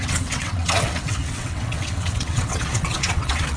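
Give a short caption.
Pig eating fresh green vegetable stalks: wet chewing, smacking and crunching, a continuous run of small crackles and clicks.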